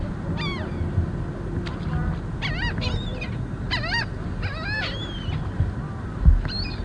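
Birds calling: short, bending cries, several in quick runs through the middle, over a low rumble, with a single dull thump past the middle.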